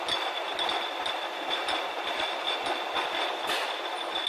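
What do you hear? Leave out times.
Eight-head inline beer bottle filler running, a steady machine noise with a constant high-pitched whine and glass bottles clinking against each other and the guides.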